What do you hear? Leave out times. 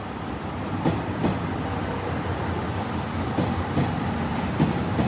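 A train rolling past along the platform with a steady rumble.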